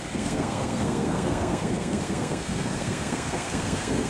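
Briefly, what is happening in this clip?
Wind buffeting the microphone over surf washing onto a rocky shore, a steady rushing noise.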